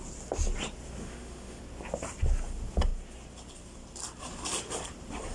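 Handling noises close to a phone lying on a carpeted floor: three dull low thumps in the first half, with light clicks, scrapes and rustles in between.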